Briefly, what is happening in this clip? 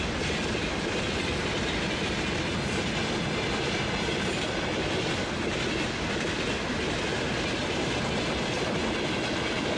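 Freight train wagons rolling past: a loud, steady rumble of steel wheels on rail with repeated clickety-clack over the rail joints.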